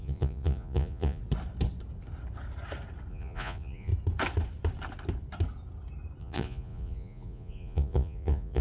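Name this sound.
hammer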